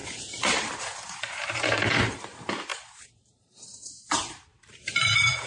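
Rustling and brushing of artificial flower stems and plastic leaves being pushed into a woven basket, in several short bursts with a quiet gap in the middle.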